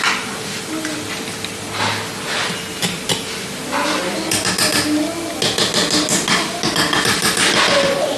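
Metal ladle and spatula clicking against a glass mixing bowl as cake batter is scooped out: a few scattered taps, then from about halfway a quick run of light clicks lasting some three seconds.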